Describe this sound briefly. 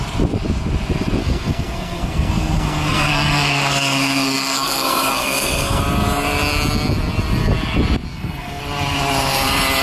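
Cadet karts' small two-stroke engines running on a circuit: a high, buzzing engine note that rises and falls in pitch in repeated waves as groups of karts come past and through the corners.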